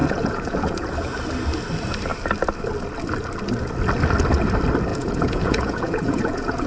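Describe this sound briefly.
Underwater recording of a scuba diver's breathing.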